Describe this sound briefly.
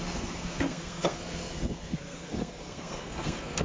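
Roadside traffic: a steady motor-vehicle hum.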